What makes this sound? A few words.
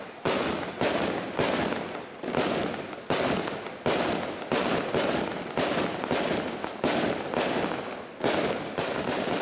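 firework cake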